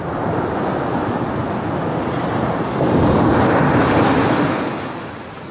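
Ocean waves breaking and washing up a sandy beach, a steady rushing surf. The surge swells to its loudest about four seconds in, then fades away near the end.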